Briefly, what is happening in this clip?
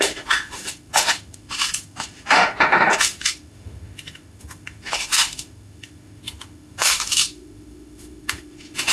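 A small plastic box being handled, with scattered sharp clicks and knocks of its lid and sides.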